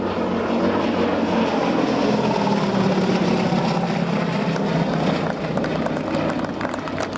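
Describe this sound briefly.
A Gloster Gladiator biplane's Bristol Mercury nine-cylinder radial engine running in flight.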